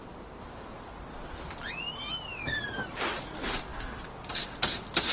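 Eagle calling from a tree: two high whistled notes that rise and fall, then a fast run of high chattering notes that grows louder toward the end.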